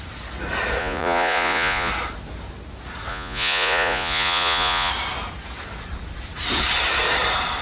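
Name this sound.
breathing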